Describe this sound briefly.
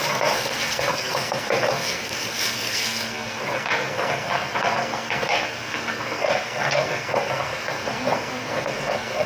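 Ceramic bio-filter rings (pore rings) clinking against each other and the plastic filter tray as they are tipped from a plastic bag into an overhead filter compartment.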